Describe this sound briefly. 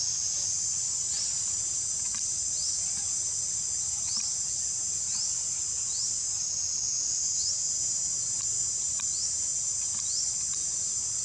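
Steady, high-pitched insect chorus.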